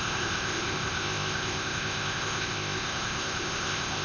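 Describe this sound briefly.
Steady low hum with a faint hiss, the background noise of an old 16mm film soundtrack; no other sound.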